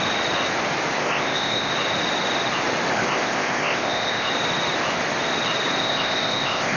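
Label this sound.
rain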